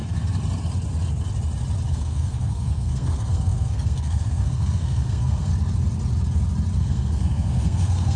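Car engine idling with a steady, loud low rumble.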